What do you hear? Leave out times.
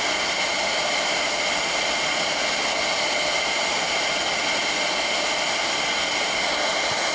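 AccTek AKM1530 CNC router's spindle running with a steady high whine as the bit engraves a board.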